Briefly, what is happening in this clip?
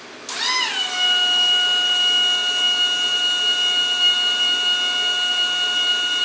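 Telehandler's motor whining as the machine is driven up to the attachment.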